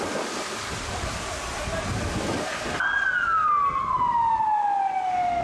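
Emergency vehicle siren: about halfway in it sounds and its pitch falls slowly over nearly three seconds. Before it, a noisy background with no clear source.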